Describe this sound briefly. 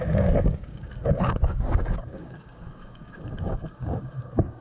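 Water movement heard underwater through a camera's housing: hissing surges that swell and fade.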